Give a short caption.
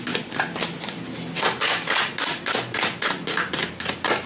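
Tarot cards (a Wheel of the Year tarot deck) being shuffled by hand, with quick runs of crisp card-edge clicks that are densest through the first two thirds.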